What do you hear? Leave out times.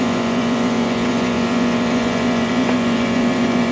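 Toauto 3 kg medium-frequency induction furnace running at power, its water-cooling pump and fans giving a steady hum of several fixed pitched tones.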